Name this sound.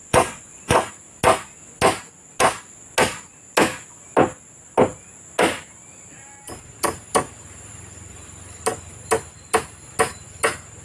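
hammer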